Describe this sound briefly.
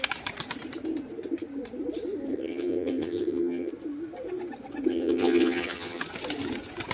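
Domestic pigeons cooing in repeated low, rolling bouts, one after another.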